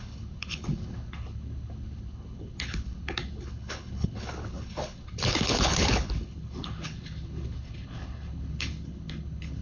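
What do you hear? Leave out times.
Plastic spoon tapping and scraping as white rice is scooped out of a paper takeout carton into a plastic bowl: scattered small clicks.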